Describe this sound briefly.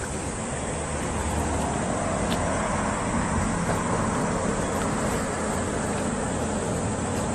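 A large hooked carp splashing at the water's surface as it is played in to the bank.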